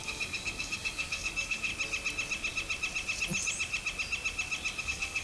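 A single long animal trill at one steady pitch, about ten even pulses a second, lasting about six seconds before it cuts off near the end.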